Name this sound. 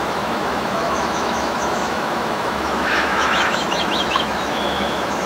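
bird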